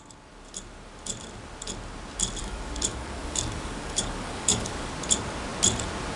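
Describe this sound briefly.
Lego Technic pendulum clock with a pin wheel escapement ticking.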